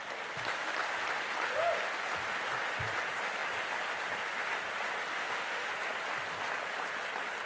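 Audience applauding steadily as a reader is welcomed onto the stage, the clapping fading out just after the end.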